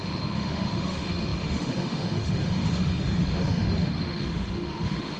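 Airbus A330-200 turbofan engines running as the airliner taxis: a steady rumble with a thin, steady high whine over it.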